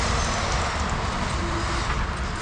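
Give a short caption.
Road traffic on a city street: cars going by with engine and tyre noise.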